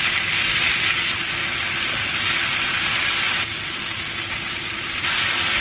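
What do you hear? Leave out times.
Kitchen scissors snipping kimchi in a ceramic mug.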